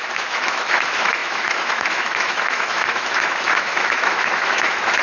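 A room of people applauding, with one person's louder claps close to the microphone standing out, evenly spaced at about three a second.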